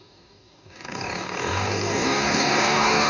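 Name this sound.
power drill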